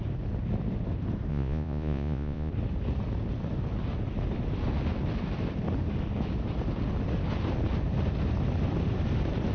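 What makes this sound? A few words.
wind noise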